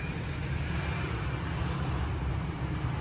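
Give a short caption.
Street traffic noise.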